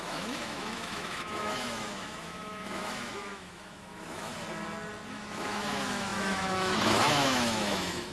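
Several racing motorcycle engines revving and passing by, their pitches overlapping and gliding up and down. The loudest pass rises and then drops in pitch about seven and a half seconds in.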